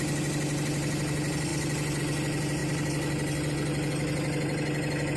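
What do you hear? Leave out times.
High-pressure piston air compressor (rated up to 400 bar) running steadily with a loud, even low hum.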